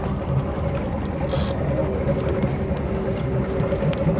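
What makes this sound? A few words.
boat motor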